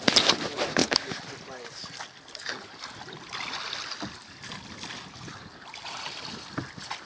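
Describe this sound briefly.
Wooden rowboat under oars: the oars knock in their tholes and splash in the water.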